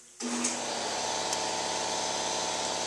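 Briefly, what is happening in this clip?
A few faint clicks.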